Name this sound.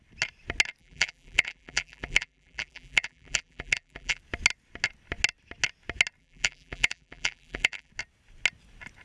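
footsteps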